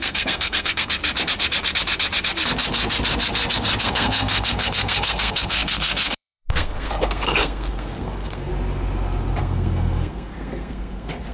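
Edge of a Kydex knife-sheath blank being sanded by hand with a folded strip of sandpaper, in quick, even back-and-forth strokes of about four or five a second. The sanding breaks off abruptly about six and a half seconds in, leaving only faint sounds.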